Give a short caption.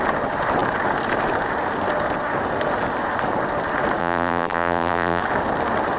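Tyres rolling over a gravel and dirt track: a steady crunching hiss with scattered clicks and knocks from the ride over the stones.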